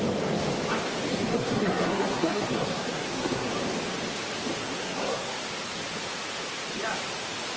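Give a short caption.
Heavy rain pouring steadily in a thunderstorm, with thunder rumbling low underneath.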